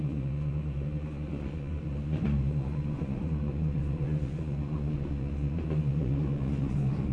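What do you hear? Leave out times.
Tram running along its line, heard from inside the passenger car: a steady low hum and rumble of motors and wheels on the rails.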